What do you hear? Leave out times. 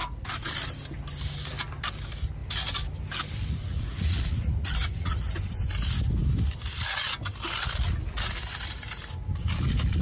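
Steel hand trowel scraping across wet cement mortar, finishing the top of a precast concrete wall slab in its mould.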